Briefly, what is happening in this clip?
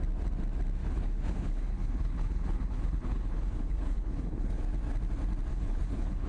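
Tugboat's diesel engines running steadily under load, a loud, low, even drone with no change in pitch.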